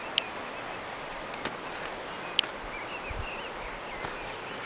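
Steady rush of a mountain river, with faint high chirping over it and a few small clicks. Crunching steps in snow begin near the end.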